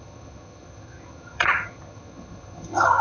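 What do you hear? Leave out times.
Carom billiards shot.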